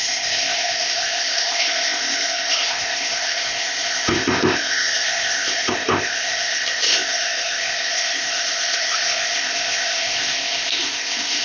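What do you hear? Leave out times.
Chicken sisig simmering and sizzling in its sauce in a frying pan, a steady bubbling hiss.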